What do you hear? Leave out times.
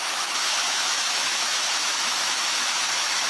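Waterfall and its cascades pouring steadily over rocks: a continuous, even rush of falling water.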